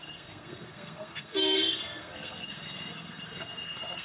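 A single short vehicle horn honk about one and a half seconds in, much louder than everything else, over a low background murmur of voices.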